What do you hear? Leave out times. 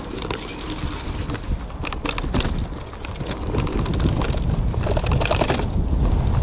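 Wind buffeting the action camera's microphone, over the clatter and rattle of a Bafang BBS02 750 W e-bike riding over rough off-road ground.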